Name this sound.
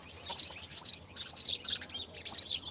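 house sparrow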